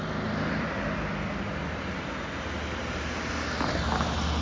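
A motor vehicle running: a steady engine hum under road noise.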